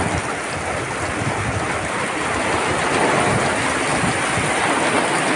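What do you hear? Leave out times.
Heavy rain falling steadily on rice paddies and a flooded irrigation channel: a continuous hiss of drops on water and plants.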